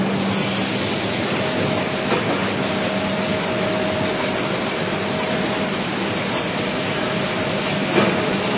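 Steady machinery noise of an automated casting production line: an even hiss with a faint steady hum, and a sharp knock about eight seconds in.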